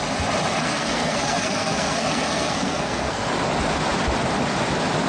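Small creek cascade pouring over a sandstone ledge into a pool: a steady rush of falling water.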